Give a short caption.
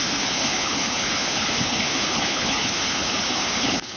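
Mountain waterfall pouring over rock into a pool.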